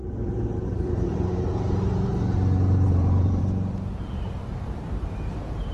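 A motor vehicle's engine hum that swells to its loudest about two and a half seconds in, then fades away, as a vehicle passes.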